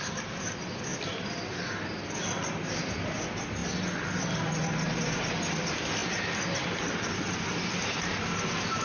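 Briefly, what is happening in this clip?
Scissors snipping through dress fabric in a long run of quick cuts.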